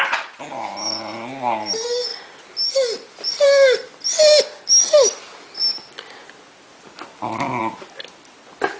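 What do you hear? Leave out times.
Doberman puppy growling and whining over a bone: a low growl, a sharp yelp, a wavering growl.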